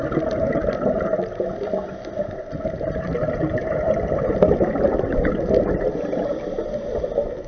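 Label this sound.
scuba bubbles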